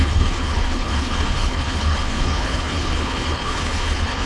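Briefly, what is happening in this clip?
Road and tyre noise inside the cabin of a moving Jaguar I-PACE electric car.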